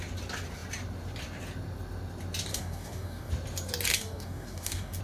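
Chicken stock cube's foil wrapper being unwrapped by hand: a handful of short crinkles and clicks spread over a few seconds, over a steady low hum.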